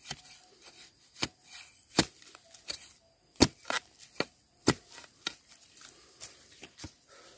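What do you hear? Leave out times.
Bamboo shoots being snapped and cut off: irregular sharp cracks and knocks with bouts of rustling.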